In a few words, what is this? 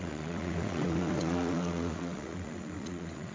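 vehicle engine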